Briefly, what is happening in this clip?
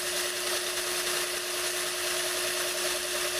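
Power drill running steadily as its bit grinds into a glass bottle, with a steady hiss of water from a hose spray nozzle running over the cut to keep it cool.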